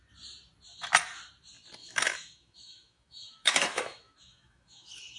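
Stainless-steel Prestige pressure cooker lid being unlocked, turned and lifted off, with three sharp metallic clicks and clunks about one, two and three and a half seconds in, the last the loudest. The pressure has already been let out, so the lid opens without a hiss.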